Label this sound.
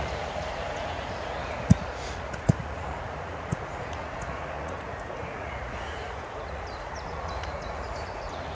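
ambient noise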